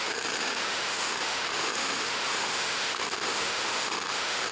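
A domestic cat purring, faint and steady, swelling in short pulses now and then.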